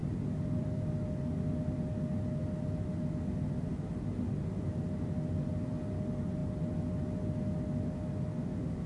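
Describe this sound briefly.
Steady jet-engine and airflow noise heard inside a Boeing 767's cabin beside the wing, with a steady mid-pitched hum over it and no change throughout.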